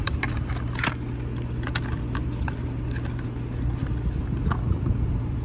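Hands handling a round metal motor run capacitor and its cardboard box on a wooden deck, making a few light clicks and taps, the loudest about half a second in, over a steady low hum.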